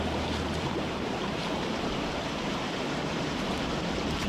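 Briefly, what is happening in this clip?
Shallow rocky creek rushing steadily, with a few sharper splashes and steps as a person in sandals wades across it.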